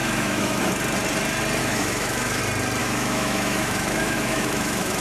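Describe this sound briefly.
Small petrol engine of a MARKO walk-behind tiller running steadily under load, driving a belt-driven snow-thrower attachment that is throwing snow.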